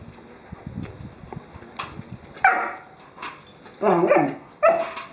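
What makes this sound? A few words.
dog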